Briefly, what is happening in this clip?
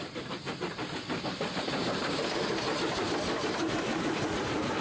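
Steam-hauled excursion train led by a New Zealand Railways Wab-class 4-6-4T tank locomotive rolling past close by, its wheels clattering over the rail joints.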